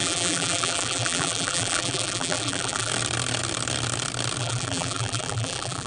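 A hand-spun caster wheel whirring and rattling on its axle in a metal fork, a steady whir that slowly fades as the wheel loses speed.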